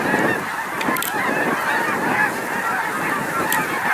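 A huge flock of snow geese calling overhead: a dense, unbroken chorus of many overlapping honks and yelps.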